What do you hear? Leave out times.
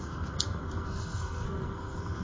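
A square of origami paper being folded and creased by hand on a wooden tabletop: scattered crisp rustles and a few sharp crease clicks, over a steady faint hiss.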